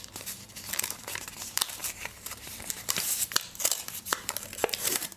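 Paper rustling and crinkling in quick, irregular bursts as a handmade paper surprise packet is opened by hand and its folded contents pulled out.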